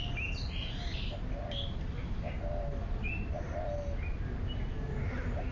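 Fish frying in hot oil in a wok, a steady sizzle. Birds chirp briefly here and there, and a sharp knock sounds just after the start.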